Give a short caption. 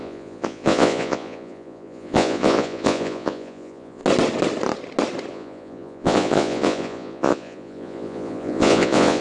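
Aerial fireworks going off: a hissing launch.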